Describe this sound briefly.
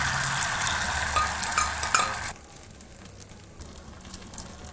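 A metal spoon beats the mixture in a steel bowl.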